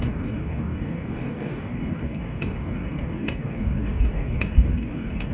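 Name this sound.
lock parts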